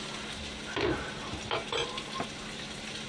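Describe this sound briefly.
Chopped potatoes, carrots, sausage and green peppers sizzling in margarine in a frying pan on a gas stove.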